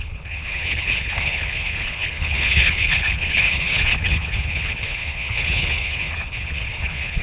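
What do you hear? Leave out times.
Sea kayak under way: paddle and water hiss that swells and fades, over a steady low wind rumble on the microphone.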